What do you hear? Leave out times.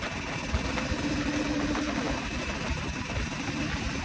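Hengjian 250 two-stroke dirt bike engine running at a steady, easy riding pace, mixed with wind rushing over the microphone.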